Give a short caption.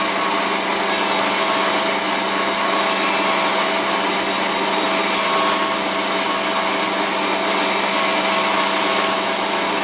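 Belt grinder running with its abrasive belt sanding a bubinga wood knife handle: a steady motor hum under a rasping sanding noise.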